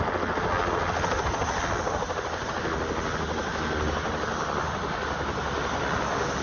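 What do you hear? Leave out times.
Bell 206 LongRanger helicopter shutting down on the ground.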